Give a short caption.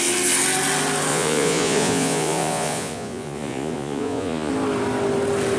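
Several dirt-track race trucks' engines revving hard as they race through the turn and past, their pitches rising and falling over one another.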